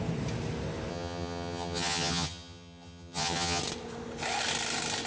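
A handheld power screwdriver runs in three short bursts, driving bolts into a chrome motorcycle rear mudguard, over a steady workshop hum.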